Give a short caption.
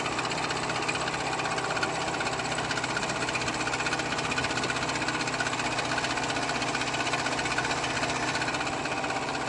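JCB backhoe loader's diesel engine running steadily while the backhoe arm digs gravel and swings to load it into a tractor trailer.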